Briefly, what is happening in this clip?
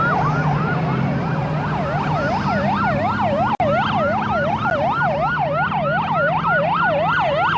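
Sirens of airport crash fire rescue trucks sounding together over diesel engine rumble as the trucks turn out.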